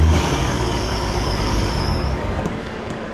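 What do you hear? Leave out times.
Modified off-road 4x4 engine idling.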